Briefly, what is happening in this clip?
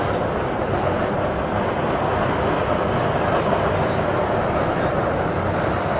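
A hot mud eruption blasting mud and water out of the ground: a loud, steady rushing noise with no breaks.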